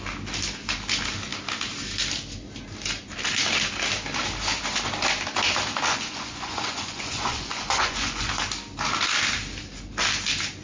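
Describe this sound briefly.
Newspaper sheets rustling and crinkling as they are folded and creased flat by hand, irregularly, with a few louder rustles along the way.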